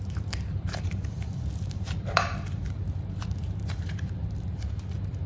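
Pink slime mixed with foam clay squeezed and kneaded by hand in and out of a small plastic cup, giving scattered small crackles and clicks, with one louder crackle about two and a half seconds in. A steady low hum runs underneath.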